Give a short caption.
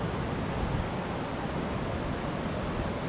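Steady rushing of a waterfall, a loud even hiss and roar of falling water.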